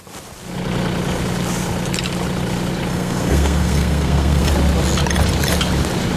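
Low, steady engine hum that rises out of near silence about a second in, with a deeper tone joining about halfway through.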